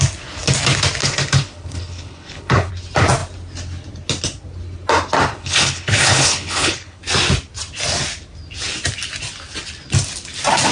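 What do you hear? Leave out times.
Irregular short clicks, taps and scrapes of hands working loose potting mix on a fabric mat and handling plastic pots and tubs, as spilled soil is swept together and pressed into a plastic nursery pot around a plant.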